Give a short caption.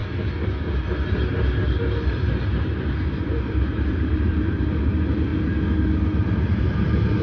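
Norfolk Southern freight train's coal hopper cars rolling past, a steady rumble of steel wheels on rail.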